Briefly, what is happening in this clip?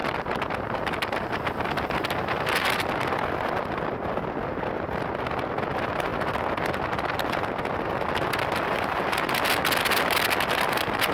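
Wind rushing over the microphone at an open side window of a moving car, mixed with the car's tyre and road noise.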